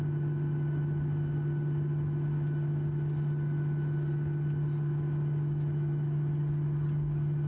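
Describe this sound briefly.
Steady cabin noise of a Boeing 737-800 taxiing, its CFM56-7B engines at low taxi thrust: a constant low hum with fainter steady higher tones over an even rush of air.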